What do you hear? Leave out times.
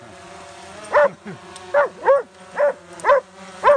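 Vizsla barking over and over at a hovering quadcopter drone, in quick runs of short barks with a few short pauses, over the drone's steady rotor hum.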